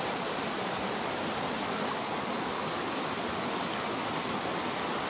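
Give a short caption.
Mountain valley stream rushing over rocks in a steady roar of water.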